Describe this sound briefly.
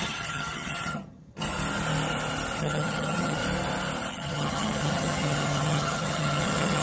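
Cordless drill running at the hub of a blower fan wheel.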